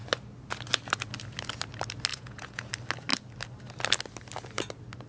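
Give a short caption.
Plastic bags of Purina Cat Chow dry cat food crinkling and rustling as fingers press, pat and handle them on a store shelf.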